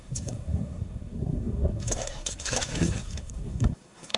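Water splashing and sloshing against the side of a kayak, with irregular knocks and bumps on the hull as a fish is handled at the water's edge. A longer burst of splashing starts about two seconds in and stops just before the end.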